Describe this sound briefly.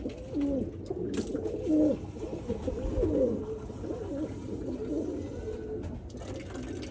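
A flock of domestic pigeons cooing continuously, many low burbling calls overlapping, with a few sharp knocks now and then.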